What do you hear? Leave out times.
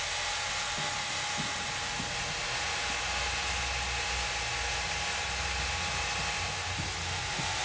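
PushCorp belt sanding machine running steadily: an even hiss from the abrasive belt travelling over its wheels, over a constant low hum and a steady whine.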